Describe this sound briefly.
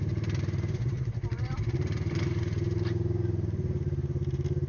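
Four-wheeler (ATV) engine running steadily while under way, an even low drone.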